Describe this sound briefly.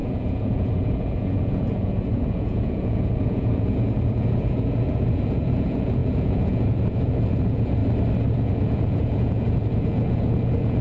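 Class 14 diesel-hydraulic locomotive's Paxman Ventura V6 diesel engine running, heard from inside the cab as the locomotive moves along.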